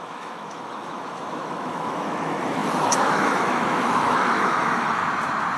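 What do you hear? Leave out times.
Roller skis rolling on asphalt, a steady rushing noise that grows louder as the double-poling skiers come closer.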